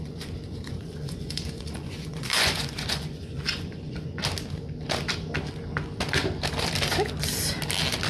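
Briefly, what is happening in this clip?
Thin plastic zip-top sandwich bags crinkling as they are pulled open and handled and cheese cubes are dropped in.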